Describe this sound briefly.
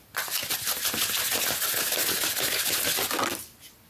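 A deck of tarot cards being shuffled by hand.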